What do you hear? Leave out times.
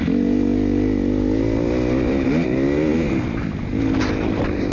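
Motocross bike engine heard from on board, revving up and dropping back again and again as the rider accelerates, shifts and backs off around a dirt track.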